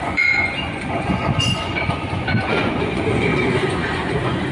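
A steel power-loom crankshaft clanks against its roller jig as it is handled: a sharp ringing metal clang about half a second in and a duller knock a couple of seconds later, over steady machine noise.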